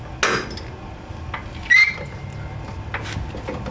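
Harbor Freight 1.5-ton aluminum floor jack being pumped by its long handle as it lifts the Jeep's front end. Each stroke gives a sharp metallic clank: two loud ones about a second and a half apart, the second ringing briefly, then lighter clicks near the end.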